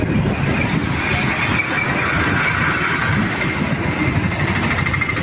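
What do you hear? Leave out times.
Busy road traffic: a multi-axle lorry rolling past close by amid motorbikes and other engines, a steady din of engine and tyre noise.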